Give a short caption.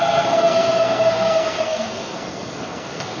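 Keihan 7200 series electric train running past close by and slowing, its wheels clattering on the rails. Its traction motors whine, falling in pitch several times as it brakes.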